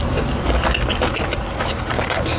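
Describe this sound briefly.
Close-miked chewing and lip smacking of a mouthful of food, a string of irregular clicks.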